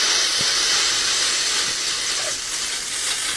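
Steady fizzing hiss of cola foaming up from a Mentos-and-Coke reaction, easing slightly toward the end, with the foam forced out around a mouth sealed over the bottle's neck.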